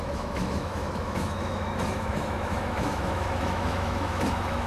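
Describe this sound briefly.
Train running past.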